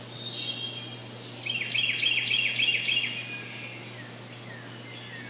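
Wild songbirds singing: one bird gives a loud, quick series of about eight falling notes lasting about a second and a half, starting near the two-second mark, while other birds whistle faintly before and after.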